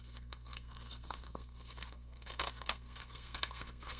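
Crinkling and rustling of a mint set's plastic coin pack and its card envelope being handled and folded together, with a few sharper crackles about two and a half to three seconds in.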